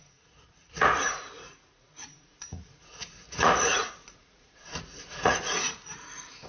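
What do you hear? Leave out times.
Chef's knife slicing through a firm, dry-cured sausage and striking a bamboo cutting board.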